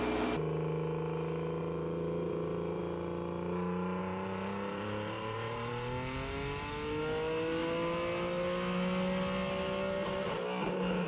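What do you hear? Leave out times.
Single-turbo Nissan 370Z NISMO's 3.7-litre V6 running on a chassis dyno, first at fairly steady revs.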